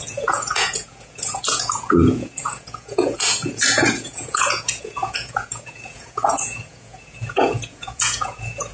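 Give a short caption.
Close-up wet eating sounds from a person chewing and sucking tender stewed goat's foot: irregular short smacks and lip clicks.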